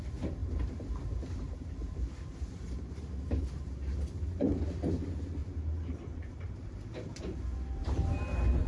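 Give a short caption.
Tokyo Monorail train heard from inside the front cab, pulling away from a station and running along its elevated guideway.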